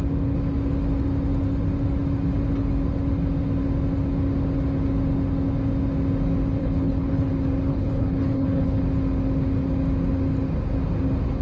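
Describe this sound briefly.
Inside the cabin of an Airbus A319 climbing after takeoff: the steady low rumble of its jet engines and rushing air, heard from a seat over the wing.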